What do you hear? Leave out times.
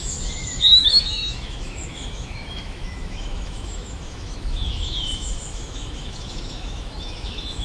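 Small woodland songbirds singing and calling in thin chirps and trills, one phrase after another, over a steady low rumble of wind.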